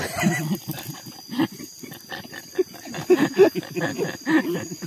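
Close-up mouth sounds of someone eating a hot fish head with rice by hand: irregular wet smacking and chewing clicks with short low grunts.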